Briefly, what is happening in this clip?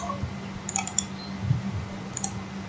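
Several quiet computer mouse clicks, scattered and irregular, over a faint steady low hum.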